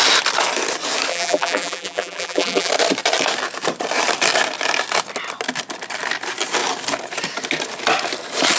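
Clear plastic blister packaging of a toy being crinkled, pulled and torn open by hand: a steady run of irregular crackles and snaps that gets denser and louder near the end.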